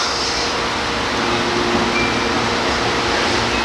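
Steady background noise, an even hiss with a faint hum, with no sanding strokes.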